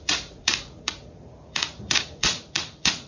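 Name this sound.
googly eyes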